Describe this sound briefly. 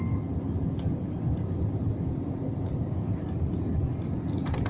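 Steady rumble of an airliner's jet engines and rushing airflow, heard from inside the passenger cabin during the descent on final approach to landing.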